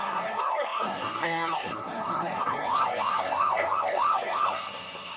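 Police car siren yelping: a fast wail that rises and falls about three times a second, starting about half a second in and cutting off about four and a half seconds in.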